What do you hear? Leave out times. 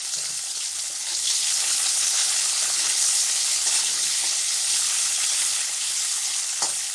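Sliced onion frying in hot mustard oil in a stainless-steel kadai.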